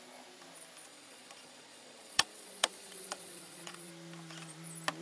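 Sharp plastic clicks and snaps from a plastic trim pry tool working a speaker grille's clips loose, with two loud snaps about half a second apart near the middle and another near the end.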